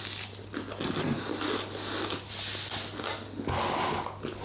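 Chewing and crunching a bite of toasted ciabatta garlic bread, close to the microphone, with a sharp click about three seconds in.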